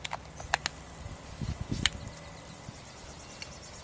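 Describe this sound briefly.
Birds trilling and calling faintly in woodland, with a few sharp clicks and soft knocks from small plastic spice bottles being opened and handled close by.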